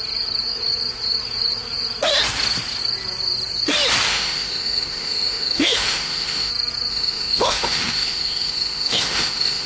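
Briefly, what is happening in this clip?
Steady high chirring of insects in the brambles.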